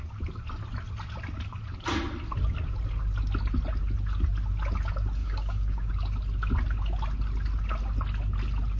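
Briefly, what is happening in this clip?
Water trickling and gurgling as it drains through a pipe, over a steady low rumble.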